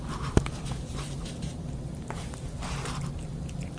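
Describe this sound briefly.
A cat eating with its paw from a plate, making soft licking and chewing noises with scattered small clicks.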